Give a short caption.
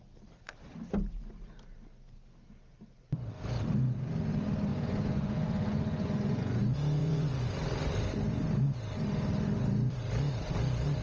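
A few clicks and knocks from gear being handled.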